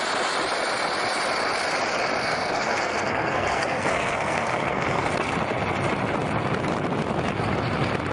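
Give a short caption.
Homemade turbojet engine on a jet-powered go-kart running flat out.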